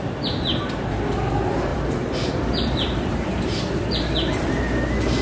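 A bird calling in repeated pairs of short, high, falling chirps, one pair about every one and a half seconds, over steady outdoor background noise.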